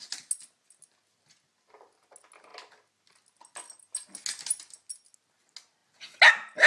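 Small dog nosing at a plastic food bowl, with light clicks and rattles of the bowl, its contents and the collar tags. Near the end come two loud barks about half a second apart.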